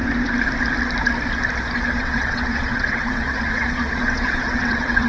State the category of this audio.
Soundscapes > Nature